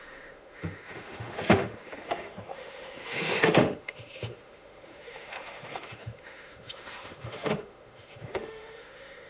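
Traxxas TRX-4 Defender RC crawler's electric drive motor and steering servo whirring in short bursts as it climbs over rocks, with its tyres scrabbling on stone and grass. The loudest bursts come about one and a half and three and a half seconds in.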